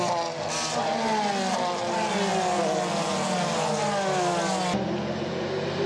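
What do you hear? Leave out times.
Race car engines, several cars passing one after another at full speed. The engine notes repeatedly rise and fall in pitch, with no let-up between cars.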